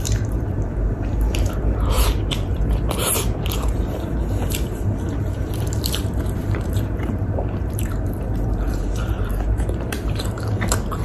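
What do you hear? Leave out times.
Close-miked chewing and biting of grilled chicken and bread, with many scattered sharp mouth clicks.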